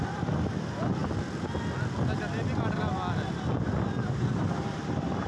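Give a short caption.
Steady rumble of motorbike engines and wind buffeting the microphone on a fast ride alongside racing donkey carts, with men shouting over it.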